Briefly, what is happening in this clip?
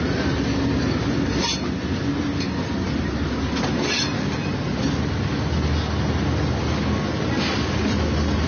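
Diesel locomotive running under way, heard from inside its cab: a steady engine and running rumble, with sharp wheel clacks over rail joints at irregular intervals.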